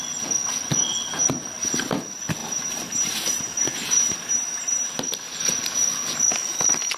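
Irregular clicks and clinks of a Leatherman Tread bracelet multi-tool's metal links being handled, with a few brief metallic rings, over a faint steady high-pitched whine.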